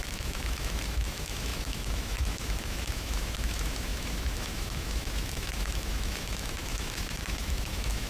Sound effects > Natural elements and explosions
Rain lightly hitting leaves sounding also like a fire